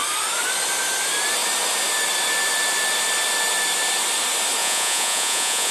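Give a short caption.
Electric drill spinning a length of 16-gauge galvanized steel wire clamped in its chuck.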